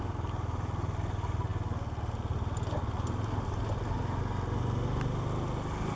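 Motorcycle engine running steadily while riding, with a finely pulsing low drone over a steady hiss of road and wind noise.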